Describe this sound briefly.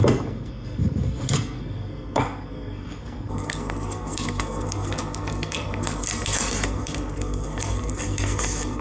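A few sharp knocks.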